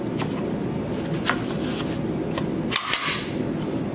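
Plastic child's tray clicking into its side mounts on a stroller frame: a few light plastic clicks and knocks as it is positioned, then two sharp clicks close together about three seconds in as the tray latches on both sides.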